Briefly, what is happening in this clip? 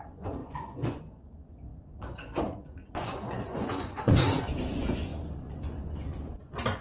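Dishwasher being handled: the racks rolling on their rails, dishes clattering, and the door closing, with a series of knocks and short scrapes.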